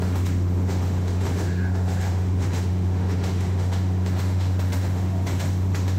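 A large vehicle engine running steadily with a constant low drone, with scattered clicks and rattles over it.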